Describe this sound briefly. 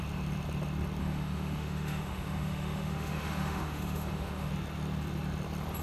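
Engine of the moving vehicle carrying the recorder, running steadily at road speed as a low hum under road and wind noise.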